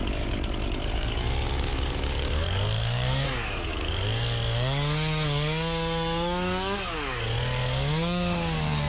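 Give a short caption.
Mini excavator's diesel engine running steadily.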